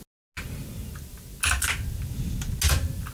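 Computer keyboard typing quietly: a few scattered keystrokes, the clearest about one and a half and two and a half seconds in.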